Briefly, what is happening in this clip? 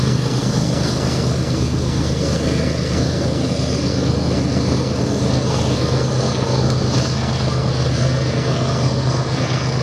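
Diesel locomotives of a heavy Canadian Pacific grain train working hard up a mountain grade, a loud steady low thrumming.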